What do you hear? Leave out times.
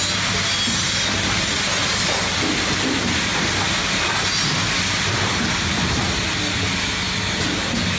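Triangle nylon tea bag packing machine running: a steady motor hum with a thin high whine, overlaid with quick mechanical clicks and clacks from its forming and sealing stroke.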